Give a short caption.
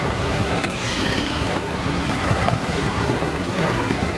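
Steady street noise from bus and traffic engines running, with no breaks.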